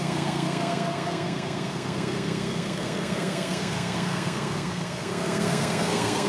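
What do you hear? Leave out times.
Road traffic: a motor vehicle's engine hum with tyre and road noise.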